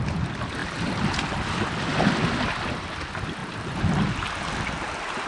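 Sea washing against shore rocks, a steady rush of surf with wind buffeting the microphone.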